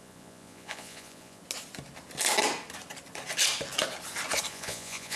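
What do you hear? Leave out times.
Small paperboard box being opened by hand.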